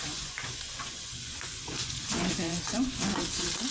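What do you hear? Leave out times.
Sliced shallots and mustard seeds frying in coconut oil in a metal pan, sizzling steadily while a metal spoon stirs and clicks against the pan.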